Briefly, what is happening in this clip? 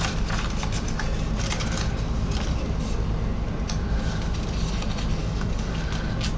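A sheet of paper being folded and creased by hand into a paper airplane.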